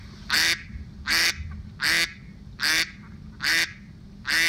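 Duck quacking over and over: six evenly spaced quacks a little under a second apart, each short.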